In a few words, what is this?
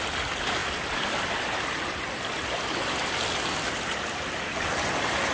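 sea waves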